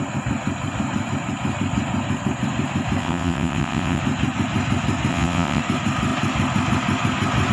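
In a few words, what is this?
boat engine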